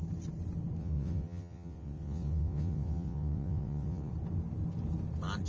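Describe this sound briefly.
Steady low rumble of a car's engine and tyres heard from inside the cabin while driving on a paved road.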